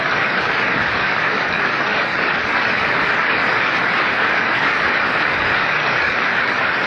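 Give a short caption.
Large audience of hundreds applauding, a dense, steady clapping.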